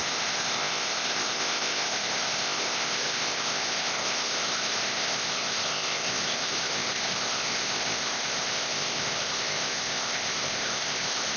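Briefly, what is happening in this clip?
Large cascading waterfall.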